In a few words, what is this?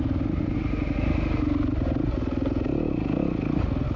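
dirt bike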